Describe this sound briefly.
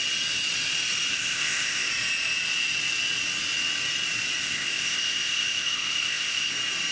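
Syma S026 mini RC tandem-rotor helicopter's small electric motors and rotors running in flight: a steady high-pitched whine over a rushing hiss.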